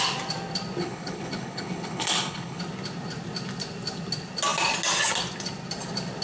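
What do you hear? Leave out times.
Metal spoon clinking and scraping against a glass bowl and a metal pot as cooked fava beans are spooned in and stirred, in a string of separate clinks.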